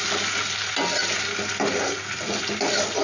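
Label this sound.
frying food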